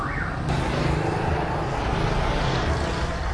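City street traffic: motorbike and vehicle engines running and passing. There is a short rising tone near the start, and the sound changes abruptly under a second in.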